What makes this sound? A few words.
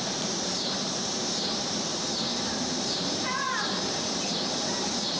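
insects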